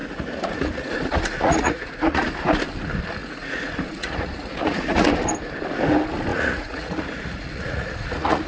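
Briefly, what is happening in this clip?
Mountain bike ridden along a dirt trail: steady tyre noise, with the bike's frame and chain rattling and clattering over bumps many times.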